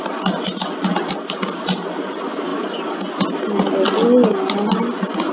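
Computer keyboard keys clicking as a line of text is typed: irregular, sharp keystrokes with short pauses between runs.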